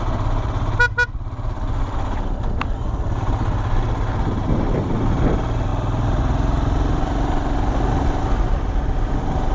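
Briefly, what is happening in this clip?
Royal Enfield Himalayan's single-cylinder engine running steadily as the motorcycle climbs a hill road, heard from the rider's seat.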